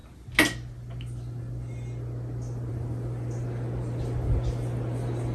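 Hunter 2nd Century ceiling fan: a sharp click, then the motor hums steadily while the whoosh of air grows gradually louder as the fan speeds up.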